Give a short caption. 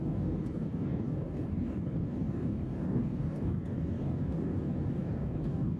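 Steady low rumble of an Airbus A320's engines and rushing air, heard inside the passenger cabin during the climb after takeoff, with a faint steady hum above the rumble.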